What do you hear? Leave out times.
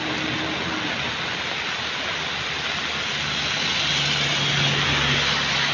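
Heavy rain falling steadily, with a Mitsubishi Fuso truck's diesel engine pulling uphill on the rain-slick road.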